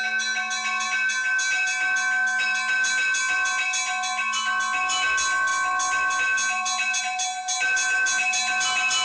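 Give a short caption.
Church bells.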